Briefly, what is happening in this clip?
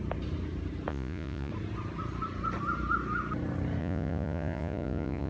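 Steady low hum of an engine running.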